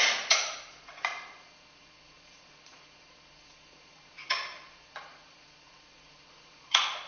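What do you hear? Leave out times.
Metal letterpress furniture blocks being set down and pushed into place inside a chase around the type: about eight sharp metallic clacks at irregular gaps, a brief scraping shuffle before the loudest one.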